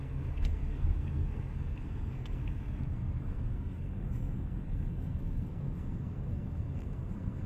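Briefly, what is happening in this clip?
Low, steady rumble of a car driving, heard from inside the cabin: engine and tyre noise on the road.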